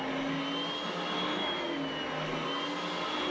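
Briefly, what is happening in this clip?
Upright vacuum cleaner running as it is pushed back and forth over carpet.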